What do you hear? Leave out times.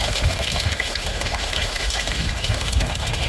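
Water from a small electric garden fountain trickling and splashing in two streams: one falls from the hand-pump-style spout into the top barrel, the other spills from the top barrel into the lower one. Under it is a steady low rumble of wind on the microphone.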